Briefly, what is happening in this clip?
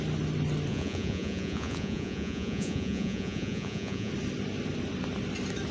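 Inside a LiAZ 5292.67 city bus: the engine runs with a steady low hum under road and cabin noise as the bus creeps forward in slow traffic.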